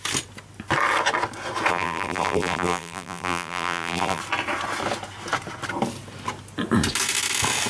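Cardboard packaging and bagged accessories being emptied out onto a wooden table: a run of irregular clatters and knocks from small plastic parts, with cardboard and plastic-bag rustling, a hissing rustle near the end and a sharp knock just before the end.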